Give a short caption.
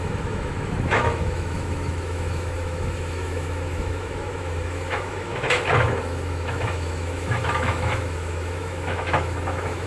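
Komatsu PC200 hydraulic excavator's diesel engine running steadily under load, with sharp cracks and knocks now and then as the bucket tears through brush.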